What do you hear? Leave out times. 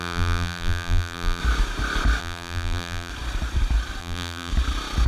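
Yamaha WR250R's single-cylinder four-stroke engine running as the dirt bike is ridden along a forest trail.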